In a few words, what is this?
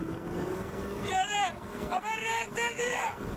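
paramotor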